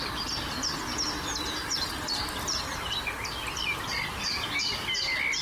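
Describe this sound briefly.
A dense chorus of frogs croaking, a continuous stream of rapid pulses, with birds singing through it.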